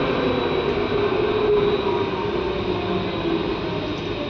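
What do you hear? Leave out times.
Interior of an Alstom Citadis tram running: wheel-and-rail rumble with an electric traction-motor whine that falls steadily in pitch, and the overall sound eases off as the tram slows down.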